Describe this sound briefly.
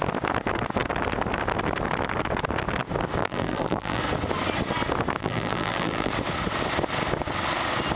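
Motorbike running at road speed, heard from on the bike with wind buffeting the microphone and passing street traffic.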